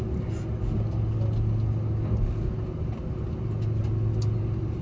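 Cabin noise inside an Airbus A330-300 rolling along the runway after landing: a steady low hum and rumble from the engines and airframe, with a few faint clicks from the cabin.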